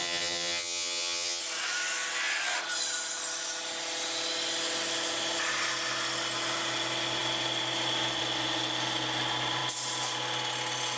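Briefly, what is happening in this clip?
CNC metal spinning lathe running, its forming roller rubbing against the spinning sheet-metal workpiece as it presses the flared bell shape over the mandrel. The sound is a steady ringing whine with a rasping edge.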